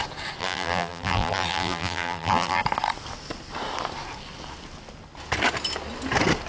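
Irregular rustling, scraping and clicking of a climber's clothing and gear close to the camera, with a quieter stretch before a burst of louder rustles near the end.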